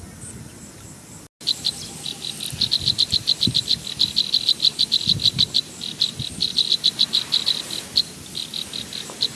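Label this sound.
insect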